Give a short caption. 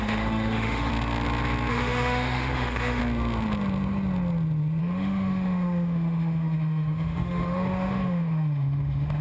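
A Xenon kit race car's engine, heard onboard, running hard at racing speed.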